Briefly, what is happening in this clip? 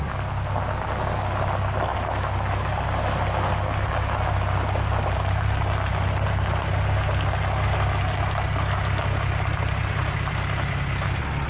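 A vehicle engine idling steadily, a low hum.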